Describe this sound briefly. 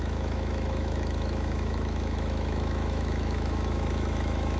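Garden tractor engine running steadily.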